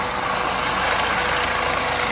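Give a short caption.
Police helicopter hovering low overhead: steady engine and rotor noise with one constant tone running through it.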